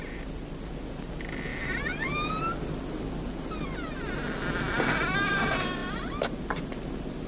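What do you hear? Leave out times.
Wooden door's hinges creaking in a series of squeaky rising and falling glides as the door is turned open and pushed wide.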